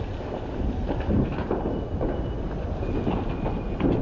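Fire hose nozzle spraying a high-pressure water stream, a loud steady rush, with scattered cracks and knocks mixed in.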